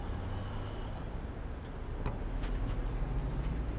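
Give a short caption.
City street traffic, cars and a bus, as a steady rumble heard from a bicycle waiting at a light.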